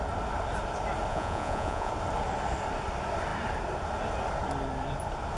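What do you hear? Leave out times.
Steady running noise of a passenger train at speed, heard inside the coach: a continuous rumble and roar of the wheels on the rails.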